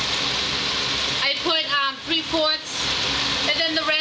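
Keftedakia (Greek meatballs) frying in hot oil in a pan, a steady sizzle throughout, with a voice speaking over it from about halfway in.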